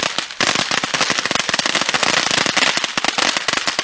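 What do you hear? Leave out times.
Firecrackers going off on the ground: dense, rapid popping that runs almost without a break.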